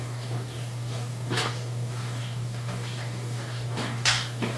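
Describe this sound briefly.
A steady low hum with scattered, irregular faint clicks and ticks.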